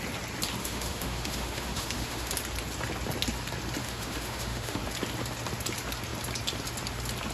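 Steady rain falling, with many single drops ticking close by: the early rain of an approaching hurricane, before the worst of the storm arrives.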